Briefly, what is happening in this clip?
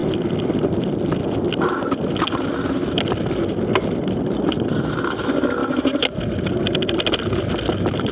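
Mountain bike riding fast over a rough, muddy dirt trail, heard through a Garmin VIRB action camera's microphone: a steady rush of tyre and ride noise with frequent sharp knocks and rattles from the bumps.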